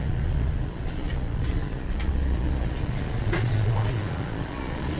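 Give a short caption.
Steady low rumble and hum inside a 500 series Shinkansen carriage.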